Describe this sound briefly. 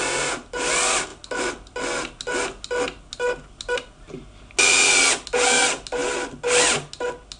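Cordless drill driving a wood screw into a board. It runs in a couple of longer pulls.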